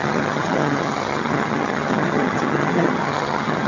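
Wind buffeting the microphone in uneven gusts, over the wash of the sea against the rocky shore.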